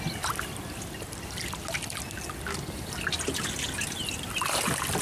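Water trickling and dripping as a cast net is hauled by hand out of the river over a boat's side, growing into louder pouring and splashing about four and a half seconds in as the net comes up out of the water.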